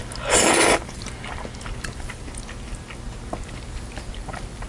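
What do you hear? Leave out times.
Close-miked slurping of glass noodles in a thick spicy sauce.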